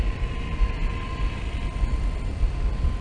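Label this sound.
RC helicopter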